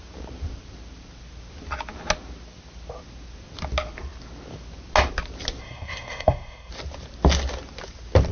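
Flat-blade screwdriver prying the seal off a dishwasher circulation pump's plastic housing: faint scattered scrapes and small clicks, with a sharper click about four and a half seconds in and a few more near the end.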